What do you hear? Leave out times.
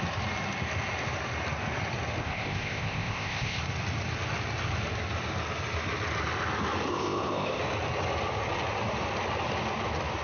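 Model railway trains running on the layout's track: a steady rumble of wheels and motors.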